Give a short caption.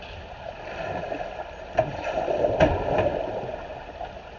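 Pool water heard from underwater, muffled by the camera's waterproof housing: a steady churning hiss of swimmers' strokes and kicks.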